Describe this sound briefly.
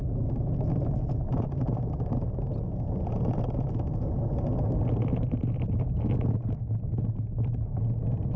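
A mountain bike ridden fast on a dirt trail, heard from a camera mounted on its handlebar: a steady low rumble of tyres and wind, with frequent short rattles and knocks as the bike goes over bumps.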